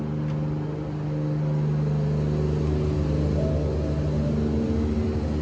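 An engine running steadily with an even hum, its pitch shifting slightly about halfway through.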